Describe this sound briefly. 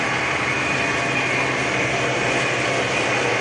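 Steady mechanical whir of workshop machinery running, with a thin high whine held throughout.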